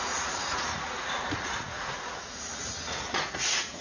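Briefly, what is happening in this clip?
Brighton Terrier 0-6-0T steam tank engine moving slowly along the platform.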